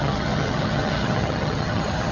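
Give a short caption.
A John Deere X9 1100 combine harvester running flat out while threshing wheat, together with a tractor pulling a grain trailer alongside: a loud, steady din of diesel engines and threshing machinery.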